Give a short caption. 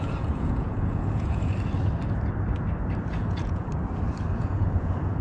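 Steady low rumble of wind on the microphone, with scattered light clicks and knocks of a spinning reel and tackle being handled in a kayak.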